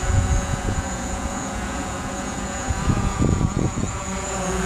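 A DJI Mavic Pro quadcopter hovering overhead, its propellers giving a steady, many-toned buzzing whine. Irregular low rumbles of wind on the microphone come through, strongest about three seconds in.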